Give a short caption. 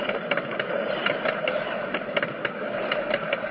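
Narrow-gauge railway carriages rolling directly over the rails at close range: steel wheels and bogies give a continuous rumble with many sharp clicks and clanks.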